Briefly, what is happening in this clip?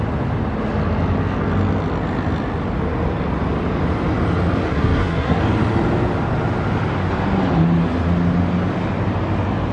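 Steady road traffic noise of passing cars and motor vehicles.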